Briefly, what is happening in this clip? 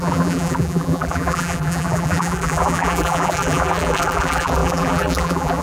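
Wind rumbling on the microphone.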